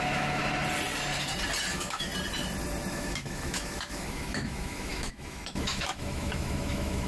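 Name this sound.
hammer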